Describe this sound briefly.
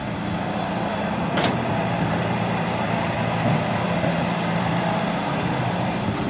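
Wheeled excavator's diesel engine running steadily as it digs and swings with a bucket of soil, with a few sharp knocks along the way.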